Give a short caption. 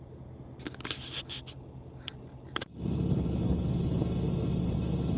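Fishing boat's engine running at low speed with a steady hum.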